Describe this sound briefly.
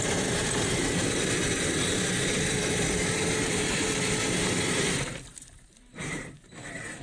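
RC crawler's 550 electric motor and transmission whining as it drives over rocky ground, the pitch shifting with the throttle.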